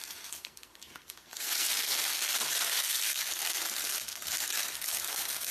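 Paper fast-food taco wrappers being unwrapped by hand, crinkling and rustling. There is a short lull about half a second in, then steady louder crinkling from about one and a half seconds in.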